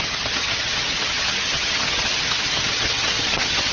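Steady faint hiss of an old film soundtrack, with one faint click about three and a half seconds in.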